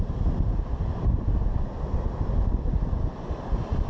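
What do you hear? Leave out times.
Wind blowing across the microphone in loud, uneven gusts, with ocean surf washing in behind it.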